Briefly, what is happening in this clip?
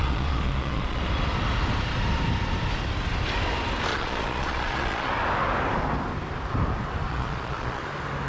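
Motorcycle ride on a paved road: the engine runs steadily under a constant rush of wind and road noise.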